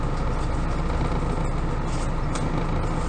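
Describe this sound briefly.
Steady low background hum with faint rustling and small clicks as a paper-wrapped test tube is handled and unwrapped.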